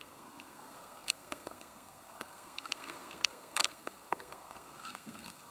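Boots crunching on thin, frozen snow: a scatter of short, sharp, irregular crunches and clicks, the strongest a little past the middle.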